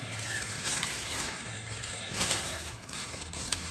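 Plastic packaging crinkling and rustling as it is handled, with a louder crackle about two and a half seconds in and a sharp click near the end.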